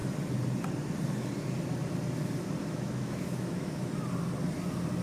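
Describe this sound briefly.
Steady low background rumble, with a few faint ticks scattered through it.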